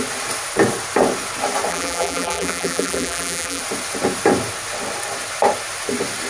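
Food frying in hot oil in a pan with a faint steady sizzle, while a spatula stirs and scrapes through it, knocking against the pan now and then, most sharply about half a second in and again near the end.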